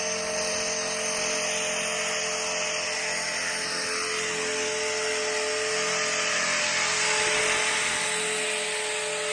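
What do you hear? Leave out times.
Blade 450 electric RC helicopter's motor and main rotor running with a steady high whine as it lifts off the grass and flies.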